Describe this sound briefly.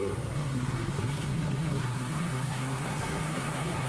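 Steady low rumble of a nearby idling motor vehicle engine, with roadside background noise and brief voices.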